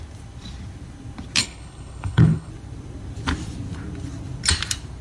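Aluminium AR-15 buttstock and tools being handled: a few separate clicks and knocks, the loudest a dull knock about halfway through.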